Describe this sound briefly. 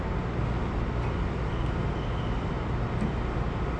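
Metal clicks of a new brake pad and its spring clip being worked into a disc brake caliper bracket.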